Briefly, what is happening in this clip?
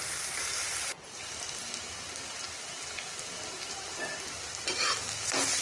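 Chopped onions sizzling in hot oil in a metal kadhai, frying toward light golden brown, while a steel ladle scrapes and knocks against the pan as they are stirred.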